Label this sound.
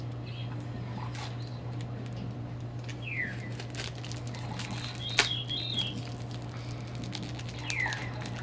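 cellophane wrapper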